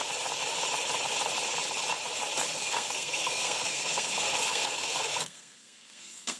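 Small electric drive motors and gearboxes of a hobby robot running with a steady rattling whir, close on its metal chassis; they cut off suddenly about five and a half seconds in, followed by a single sharp click a second later.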